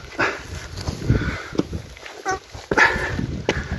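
Footsteps and rustling on rock and dry grass as a walker moves, with light wind. About two and a half seconds in comes a brief, faint animal call.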